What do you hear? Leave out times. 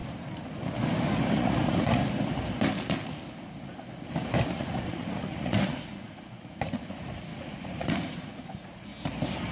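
Aerial firework shells bursting.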